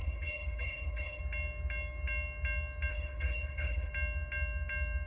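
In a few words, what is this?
crossing bell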